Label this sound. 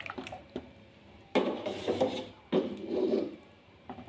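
liquid pouring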